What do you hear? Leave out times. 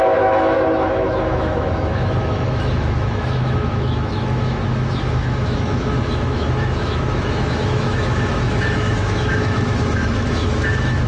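CSX diesel freight locomotive running as it approaches, its engine a steady drone, with wheels clicking over the rail joints.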